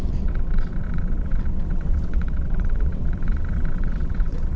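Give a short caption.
Steady low rumble of the ferry Ishikari under way, its engines and hull droning evenly, with faint light clicks of chopsticks and tableware.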